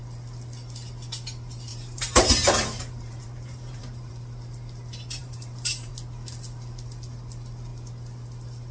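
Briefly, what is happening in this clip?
Kitchen utensils clinking and scraping in a frying pan as eggs are cooked and turned with a spatula.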